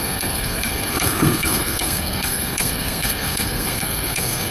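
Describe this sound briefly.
Antique Paris clock movement stamped Vincenti, silver medal 1856, with a front-mounted escapement, ticking steadily as its pendulum swings; it is running without a problem.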